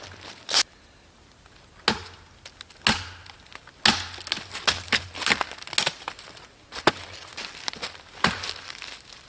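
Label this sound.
hand saw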